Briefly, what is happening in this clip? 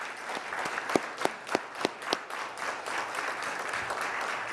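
Applause from a chamber full of people: steady hand clapping throughout.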